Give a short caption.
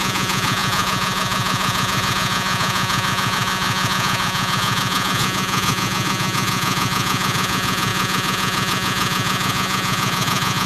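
Ford 7.3L PowerStroke turbo-diesel V8 idling steadily, just after a new lift pump was fitted; by the owner's account it is running much smoother.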